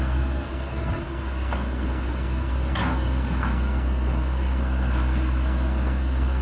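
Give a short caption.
Komatsu PC200 excavator's six-cylinder diesel engine running steadily under load, with sharp cracks and knocks as the bucket pushes over a tree and tears at its roots.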